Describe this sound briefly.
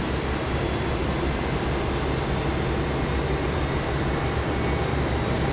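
IAE V2500 turbofan engine of an Airbus A320 running after start.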